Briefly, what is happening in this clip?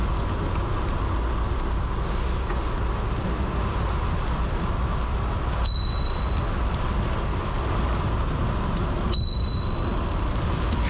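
Wind buffeting a bicycle-mounted action camera's microphone on a fast descent, over steady tyre and road noise with scattered small rattles and clicks.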